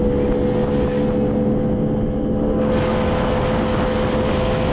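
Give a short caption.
A small boat's motor running as the boat travels.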